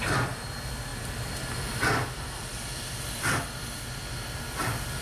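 Southern Railway #630, a 2-8-0 Consolidation steam locomotive, working slowly toward the listener: exhaust chuffs from the stack come four times, about one every one and a half seconds.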